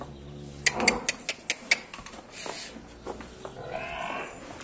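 Livestock calling in a buffalo shed: a low, drawn-out call lasting about two seconds, with several sharp clicks over it, then a shorter, higher-pitched call about three and a half seconds in.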